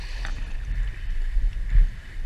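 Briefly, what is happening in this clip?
Wind buffeting the microphone in uneven low gusts, with water sloshing and lapping in a flooded marsh.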